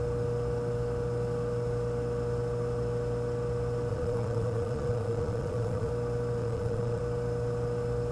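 Antique Frigidaire refrigerator compressor running on a test charge of R600 butane refrigerant: a steady, even hum with one clear tone through it.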